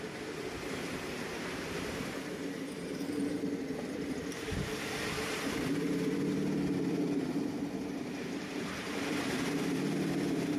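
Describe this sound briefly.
Traxxas TRX-4 RC crawler's electric motor and drivetrain whining as it crawls over rock, the pitch rising and falling with the throttle.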